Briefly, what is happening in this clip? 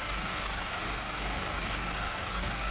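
Hydraulic system of a mobile LED stage truck running with a steady drone as the truck's side wing is lowered out into a stage floor.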